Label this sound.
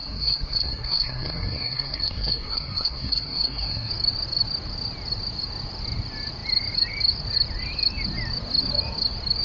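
cricket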